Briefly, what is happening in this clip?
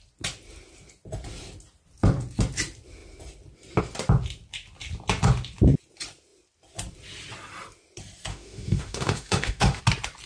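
Large kitchen knife being pressed and worked down through the breastbone of a raw chicken breast on a wooden cutting board: irregular clusters of knocks and thumps as the blade strikes the board.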